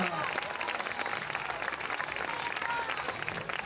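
An outdoor crowd applauding, a steady clapping that follows the end of a stage performance, with a voice trailing off in the first half-second.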